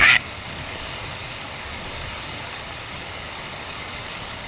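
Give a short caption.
A heron giving two short, harsh squawks.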